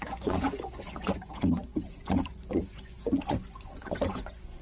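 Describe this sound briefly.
Small fishing boat at sea.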